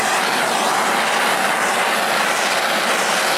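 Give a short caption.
Handheld gas torch burning with a steady hiss, its flame heating a strip of PVC pipe to soften it for bending.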